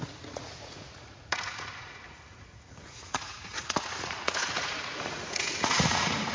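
Hockey skates scraping and carving on rink ice, with a longer scrape about five and a half seconds in. Sharp knocks of hockey sticks and pucks ring out every second or so and echo around the arena.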